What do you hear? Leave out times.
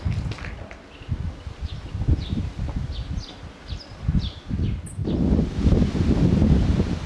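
Footsteps of someone walking on a paved street, irregular steps with low thuds and rumble at times.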